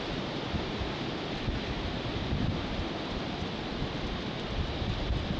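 Strong hurricane wind blowing steadily, with gusts buffeting the microphone in rough low thumps.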